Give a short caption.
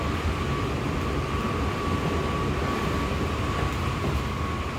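Interior running sound of a Seibu 6000-series electric train with Hitachi GTO-VVVF drive. A low rumble of wheels on rail sits under a steady high whine that slowly drops a little in pitch.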